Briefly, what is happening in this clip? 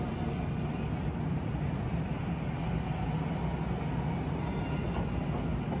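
Kinki Sharyo electric light-rail trains running past on street track: a steady rumble of wheels on rail with a low hum.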